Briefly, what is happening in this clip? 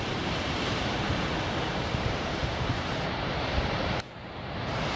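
Ocean surf washing around shoreline rocks, a steady rush of water.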